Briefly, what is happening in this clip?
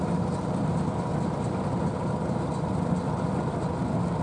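Vintage belt-driven threshing machine running steadily as sheaves are fed in, with the tractor engine driving it through a long flat belt. A constant, even machine hum with a few steady held tones throughout.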